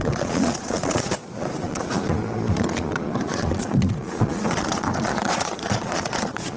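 Cardboard hobby box of 2012 Topps Tribute baseball cards being opened and its foil-wrapped packs pulled out: irregular crinkling of foil wrappers and rustling and scraping of cardboard, with a louder knock about four seconds in.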